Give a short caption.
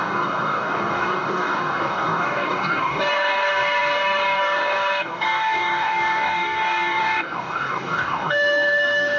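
Emergency vehicle's siren running while responding.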